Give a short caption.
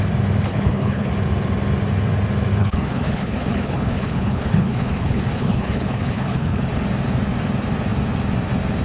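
YGX2113 drum wood chipper running, a loud steady hum under dense, rough machine noise.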